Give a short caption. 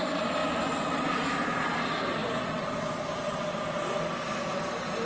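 Giant-scale radio-controlled model AgustaWestland AW139 helicopter flying past and away: a steady whine with rotor noise, its pitch sliding slowly lower.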